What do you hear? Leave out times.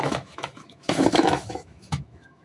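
A cardboard product box being handled and opened by hand.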